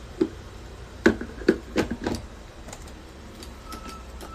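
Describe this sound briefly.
Sharp plastic clicks and knocks from fitting an electric food chopper together: the lid on the bowl and the motor head set and seated on top.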